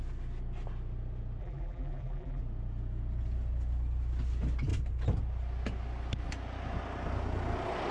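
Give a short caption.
Heavy diesel truck engine idling, a steady low hum heard from inside the cab, with scattered clicks and knocks.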